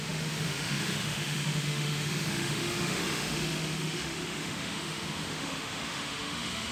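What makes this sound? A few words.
traffic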